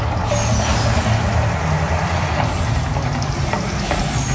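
The Mirage's man-made volcano erupting: its gas fire jets burn with a steady, loud rush over a deep low rumble.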